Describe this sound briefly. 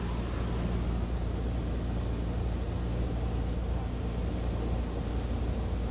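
Cessna 152's four-cylinder engine running steadily in flight, a low drone under a strong rush of airflow over the outside-mounted camera.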